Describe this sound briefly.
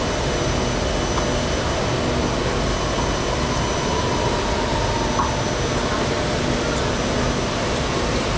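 Steady hum and hiss of a Singapore MRT train standing at an underground station platform with its doors open, unchanging throughout.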